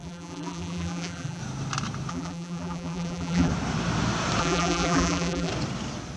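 A motor vehicle passing by: a low engine hum with tyre noise that grows louder to a peak about three and a half to four and a half seconds in, then fades.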